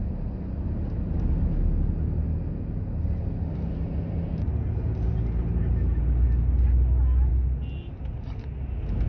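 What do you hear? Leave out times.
Low, steady rumble of a moving road vehicle heard from inside, engine and road noise.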